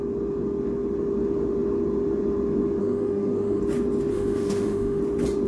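Steady fan hum of a Cosori air fryer running its cook cycle, with one constant pitched tone in it. Faint light knocks and clicks of handling come in from about three and a half seconds in.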